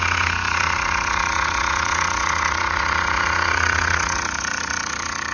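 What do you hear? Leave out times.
Small homemade oscillating (wobbler) steam engine, wooden frame with a brass-tube cylinder and piston, running fast with a rapid, even mechanical clatter.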